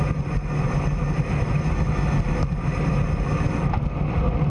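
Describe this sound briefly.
A motor vehicle's engine running steadily at cruising speed, with wind noise on the microphone.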